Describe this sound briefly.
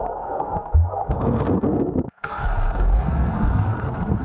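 Pool water heard from under the surface: a continuous muffled gurgling and bubbling as swimmers move through the water.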